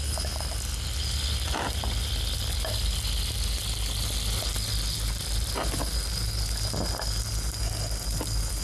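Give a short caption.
White chalk blocks soaking in a glass bowl of water, fizzing and crackling steadily as air bubbles out of them.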